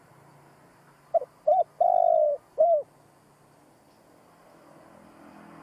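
Spotted dove cooing its phrase once: two short coos, a longer held coo, then a short closing coo, about a second and a half in all, over a faint steady background hum.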